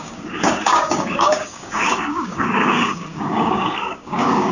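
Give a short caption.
Puppies growling in a run of short growls while tugging on a cloth strap.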